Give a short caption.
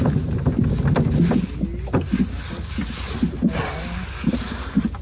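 Irregular soft knocks of peaches rolling across a sorting board and dropping into a plastic fruit bin, over a low rumble of wind on the microphone.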